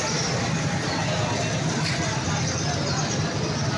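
Busy street ambience: a steady motorcycle and traffic drone mixed with people talking.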